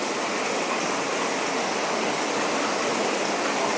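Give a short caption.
Small waterfall splashing down over rocks: a steady, even rush of water.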